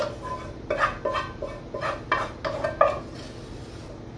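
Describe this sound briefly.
A utensil scraping and knocking noodles out of a metal pot into a pot of sauce.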